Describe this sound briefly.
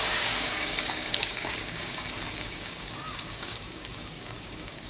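Beaten egg with chopped garlic chives poured into hot lard in an aluminium wok.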